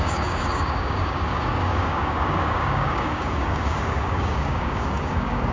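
Steady low rumble of street traffic in the background, with no distinct separate sounds standing out.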